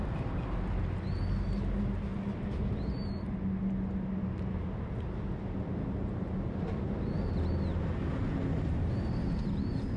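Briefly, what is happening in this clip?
Steady low rumble of city traffic, with a few short bird chirps here and there.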